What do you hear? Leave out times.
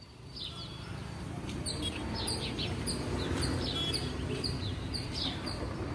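Birds chirping over a low outdoor rumble, with many short, quick high chirps.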